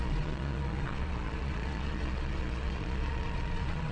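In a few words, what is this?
machine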